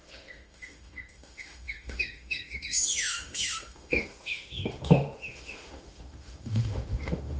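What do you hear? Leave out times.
Ducklings peeping in short, repeated, falling chirps.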